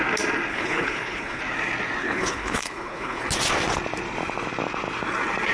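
AM radio tuned to 820 kHz giving out static: a steady hiss broken by sharp crackles and pops, the loudest about halfway through, then a run of small rapid clicks near the end.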